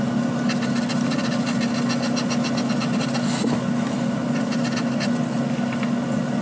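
Graphite pencil scratching faintly across paper in short sketching strokes, over a steady low hum. A single sharp click about three seconds in.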